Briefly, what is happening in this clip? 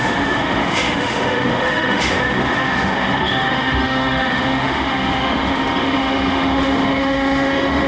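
JR East E231 series 1000 equipment-renewed electric train, heard from on board: the traction motors' and inverter's whine rises slowly in pitch over the steady rumble of the wheels on the rails as the train picks up speed.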